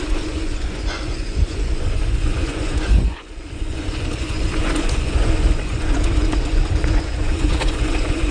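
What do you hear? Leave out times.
Mountain bike riding fast down a loose dirt trail: wind rushing over the camera microphone, the tyres running on the dirt, and scattered knocks as the bike hits bumps.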